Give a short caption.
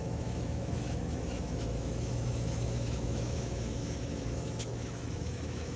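Water jetting from a hose spray nozzle, hissing and splashing steadily against the concrete-caked mixing auger and trough of a volumetric concrete truck during washout. A steady low engine hum runs beneath it.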